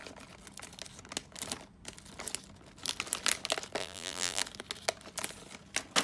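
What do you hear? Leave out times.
Plastic potato-chip bag and the small foil card packet with it crinkling and crackling as they are handled and pulled open.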